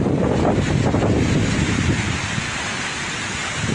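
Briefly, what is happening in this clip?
Typhoon wind and heavy rain: a steady hiss of rain.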